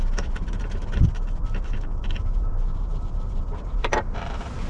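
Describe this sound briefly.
Gloved hands fitting a spanner-type gland wrench onto the gland cap of a forklift's hydraulic tilt cylinder.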